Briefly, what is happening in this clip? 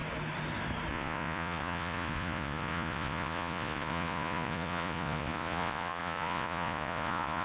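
Steady ambient wash of car traffic with voices mixed in, growing steadily louder.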